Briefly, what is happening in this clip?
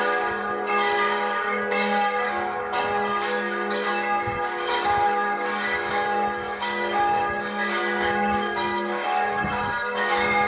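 Four church bells ringing together as a partial peal, their strokes overlapping in continuous, steady ringing over a sustained low hum.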